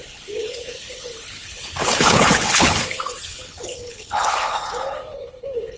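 Water splashing as a landed fish thrashes in the shallows: one loud splash about one and a half to two and a half seconds in, ending in a sharp slap, and a smaller splash about two seconds later.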